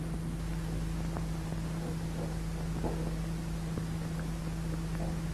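Steady hiss with a low hum and a few faint ticks: the background noise of an old film soundtrack.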